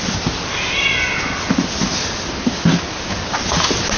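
A snow Bengal kitten gives one thin, high-pitched meow about a second in, falling in pitch at its end. A few light knocks follow in the second half.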